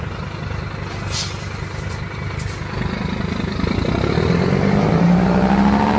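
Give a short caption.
Heavy truck's diesel engine with a straight-pipe exhaust, loud and revved hard.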